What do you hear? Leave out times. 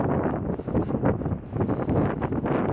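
Wind buffeting the microphone: a steady rushing noise with many small knocks and crackles through it.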